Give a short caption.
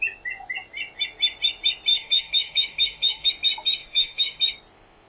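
Osprey calling at its nest.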